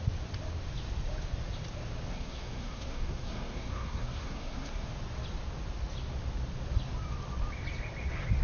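Outdoor rural ambience: scattered short bird chirps and calls over a steady low rumble of wind on the microphone, with a louder low rumble near the end.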